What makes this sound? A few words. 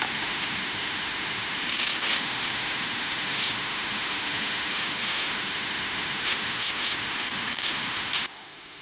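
bamboo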